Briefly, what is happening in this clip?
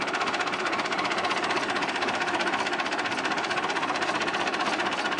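Massey Ferguson MF 165 tractor engine running at idle with a fast, even clatter.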